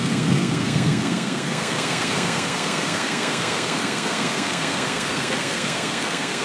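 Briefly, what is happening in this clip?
Steady rain falling, with low rolls of thunder rumbling in several times.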